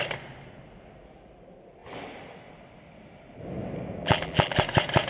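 Airsoft rifle firing rapid strings of sharp shots: a burst ending just after the start and a second burst of about eight shots near the end.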